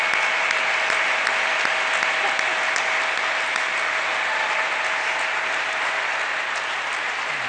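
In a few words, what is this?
audience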